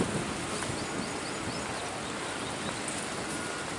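Wind buffeting the camera microphone outdoors, a steady rushing noise with no distinct events.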